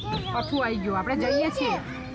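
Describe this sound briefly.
Several high-pitched, excited voices talking and calling out, their pitch sweeping up and down.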